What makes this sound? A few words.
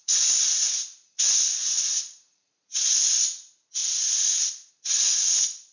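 air blow gun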